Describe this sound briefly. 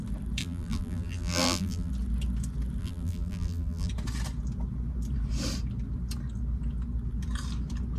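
Close-miked chewing and biting of fried chicken and fish: many small wet mouth clicks and a few louder, crisp bites, over a steady low hum.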